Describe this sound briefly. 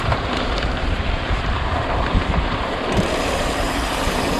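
Wind buffeting the microphone of a camera on a moving bicycle in city traffic, with car and bus engines passing close by.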